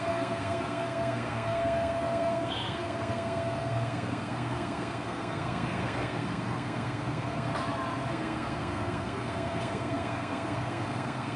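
A steady low rumble with a thin, steady hum running through it and a few faint short chirps.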